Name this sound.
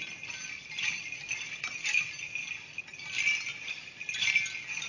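censer bells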